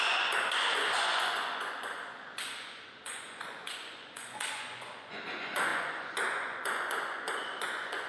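Table tennis ball clicking off rubber-faced paddles and bouncing on the table during a rally, then a string of lighter, quicker ball bounces between points.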